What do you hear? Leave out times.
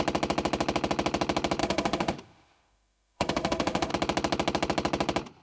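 7.62mm tank machine gun firing in bursts, recorded from outside the tank.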